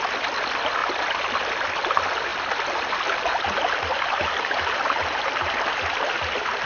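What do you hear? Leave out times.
Steady rushing of a shallow stream flowing over rocks.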